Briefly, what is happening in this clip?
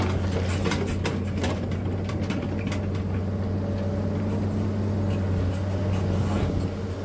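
An engine running at a steady pitch throughout.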